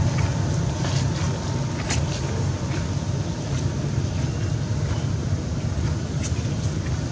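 Steady low outdoor rumble with no clear pitch, with a short rising squeak right at the start and a few faint ticks later.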